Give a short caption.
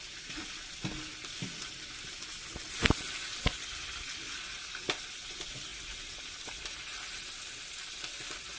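Pieces of liver frying in a pan over a wood fire, sizzling steadily.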